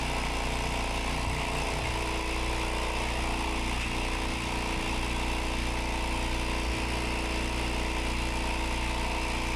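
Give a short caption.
Electric vacuum pump of a woodturning vacuum-chuck system running steadily under vacuum, an even mechanical hum. A few light knocks come over it from handling the fittings.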